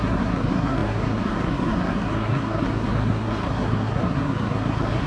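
Troy-Bilt TB30R riding lawn mower's engine running at a steady speed while the mower is driven across the lawn.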